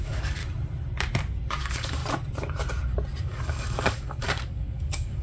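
Sheets of planner stickers being handled: scattered rustles and crackles of paper as the sheets are picked up, bent and laid down, over a low steady hum.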